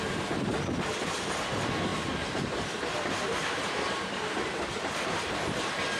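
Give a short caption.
Loaded BNSF coal train's freight cars rolling steadily past, the wheels clicking rhythmically over the rail joints under a continuous rumble, with faint steady ringing tones from the wheels and rails.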